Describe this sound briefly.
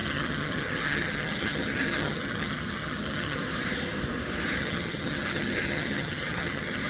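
Eurocopter EC130 helicopter running steadily on the ground, its Arriel turboshaft engine and main rotor turning at a steady pitch.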